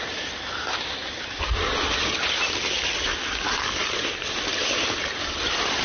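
Rustling of cut durian leaves and twigs as a gloved hand picks up and handles a cut-off branch, with a soft thump about two seconds in.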